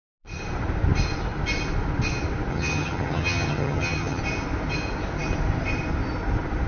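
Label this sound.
tape wrapping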